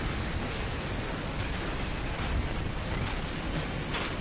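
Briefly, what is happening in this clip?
Loud continuous rumbling and rattling with scattered knocks, as in strong earthquake shaking.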